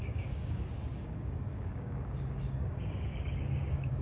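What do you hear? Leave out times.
Outdoor bush ambience: wild birds give short, scattered chirps and trills over a steady low background rumble, with a faint, steady high-pitched whine running underneath.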